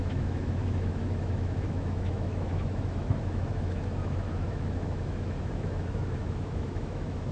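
Steady low engine rumble from shipping in the channel, with one short tap about three seconds in.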